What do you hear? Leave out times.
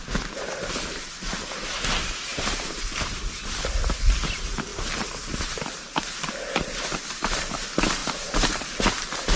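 Footsteps on sandy, gravelly ground: a long run of irregular light steps, with a few low rumbles along the way.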